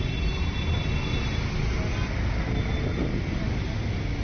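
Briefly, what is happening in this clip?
Busy city road traffic: a steady rumble of engines and tyres, with vehicle horns tooting briefly several times.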